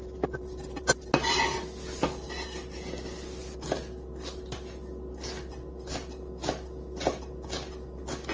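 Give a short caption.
Chef's knife slicing green hot peppers and red chili peppers on a wooden cutting board: irregular taps of the blade on the board, some much louder than others, over a faint steady hum.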